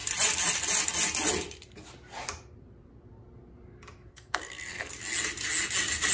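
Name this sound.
hand drill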